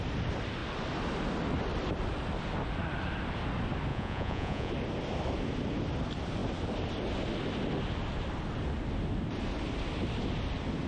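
Ocean surf breaking and washing up a sandy beach, with steady wind rumble buffeting the microphone.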